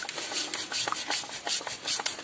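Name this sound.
screwdriver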